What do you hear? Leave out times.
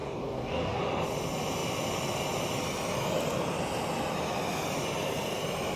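Oxy-fuel torch burning with a steady rushing hiss while it heats the factory rubber subframe bushings to get them out.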